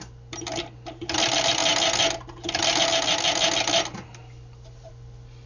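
Fur sewing machine (overseaming machine with twin feed discs) stitching. After a couple of brief starts it runs in two bursts of about a second each, with a rapid, even stitching rhythm, then stops. A steady low hum sits underneath.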